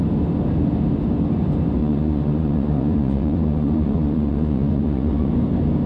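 Steady drone of an Airbus A320's jet engines and airflow, heard inside the cabin in flight, with a few steady hum tones.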